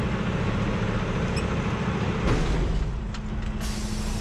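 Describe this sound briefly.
Semi truck's diesel engine idling steadily.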